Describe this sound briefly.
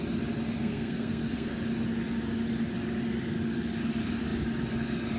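A street sweeper running steadily, a constant drone with an unchanging hum beneath it.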